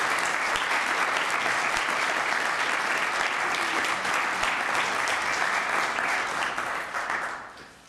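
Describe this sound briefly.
Audience applauding in a standing ovation.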